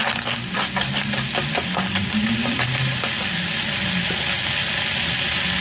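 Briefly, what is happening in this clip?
Snails in their shells sizzling in oil in a frying pan.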